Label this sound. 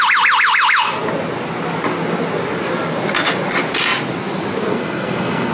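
alarm siren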